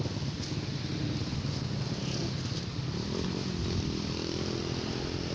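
Passing traffic of small motorcycle engines, including a motorcycle-sidecar tricycle, running steadily with their tyres on a wet road.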